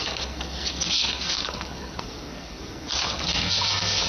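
Paper rustling: sheets handled in a few short scratchy bursts during the first second and a half and again about three seconds in, over a low steady room hum.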